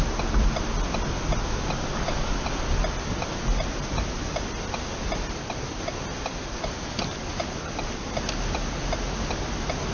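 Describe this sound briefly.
Car's turn-signal indicator clicking in a steady, evenly spaced ticking as the car turns at a stop sign, over the low rumble of the car's engine and tyres heard from the cabin.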